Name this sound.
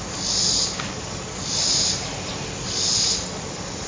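insects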